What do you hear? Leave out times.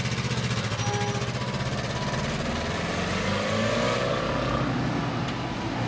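Honda GL1000 Gold Wing's flat-four engine pulling away, its note rising and falling as it is revved through the gears.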